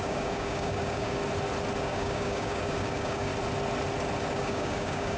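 Steady flight-deck noise of a Boeing 737 Classic on final approach with gear and flaps down: a constant rush of engine and airflow noise with a steady mid-pitched hum running through it.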